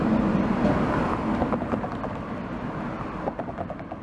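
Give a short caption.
Tatra T5C5 tram sets running through a street junction, their wheels clattering over the rails with many sharp clicks, and faint steady squeal tones now and then.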